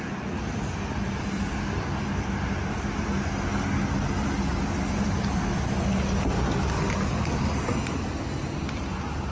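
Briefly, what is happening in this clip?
Steady low vehicle rumble with a hum.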